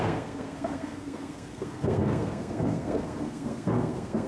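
Thunderstorm: steady rain with rolls of thunder, swelling at the start, about two seconds in and again near four seconds.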